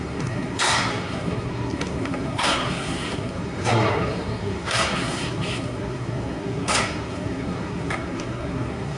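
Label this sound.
hand tools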